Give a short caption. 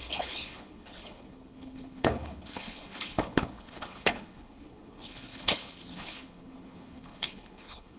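Paperback books being handled: scattered knocks and thumps as books are picked up from a stack and set down, with pages rustling as they are leafed through.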